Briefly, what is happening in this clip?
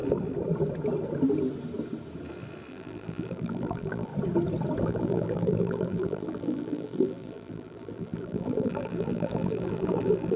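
Scuba diver breathing through a regulator underwater.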